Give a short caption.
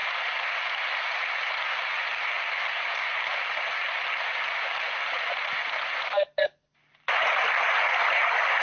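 Steady hiss of noise over a live-stream audio feed.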